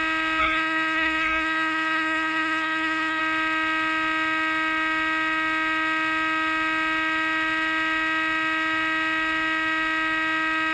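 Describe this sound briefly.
The motor and propeller of an RC flying wing, heard from the camera on board, running flat out with a steady whine at one unchanging pitch. Full throttle is needed to carry the weight of the GoPro.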